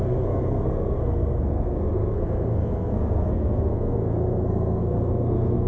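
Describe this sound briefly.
Suzuki Burgman 125 scooter's single-cylinder engine running steadily while riding, mixed with wind and road rush on the onboard microphone.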